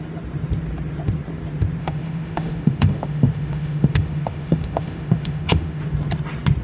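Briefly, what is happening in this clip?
Squeegee and hand working window tint film against the inside of a wet windshield, giving irregular sharp clicks and squeaks over a steady low hum.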